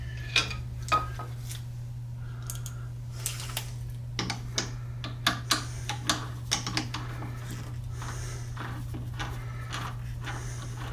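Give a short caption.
Irregular clicks and knocks of a cast-resin blank being fitted into a lathe's four-jaw chuck and the chuck being tightened with a chuck key, over a steady low hum.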